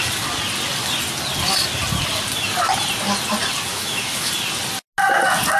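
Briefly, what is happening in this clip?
Chickens calling: a rooster crowing and hens clucking.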